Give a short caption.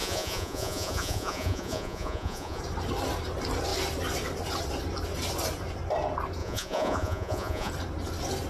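Close-up eating sounds of rice and vegetable curry eaten by hand: wet chewing and mouth noises, with a few sharp clicks over a steady low hum.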